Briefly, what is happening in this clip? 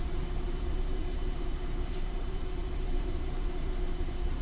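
Steady low hum with a few faint, steady whining tones inside a Tokyo Metro 08 series electric train car.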